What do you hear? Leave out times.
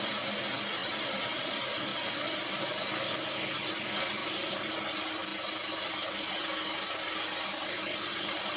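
Vertical milling machine running and cutting metal, a steady mechanical din with a constant hum.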